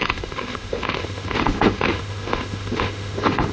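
Boots of a file of soldiers marching on a hard parade square: faint, uneven footfalls of several men out of step with one another, over the steady low hum of an old film soundtrack.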